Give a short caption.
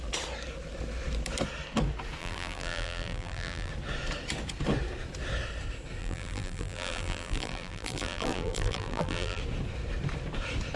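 Mountain bike being ridden on a trail, heard close up: a steady rumble of wind and tyres.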